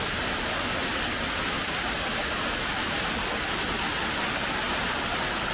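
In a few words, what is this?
waterfall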